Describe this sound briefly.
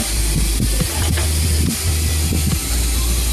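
Surgical suction running with a steady hiss over a low hum, with scattered soft low taps.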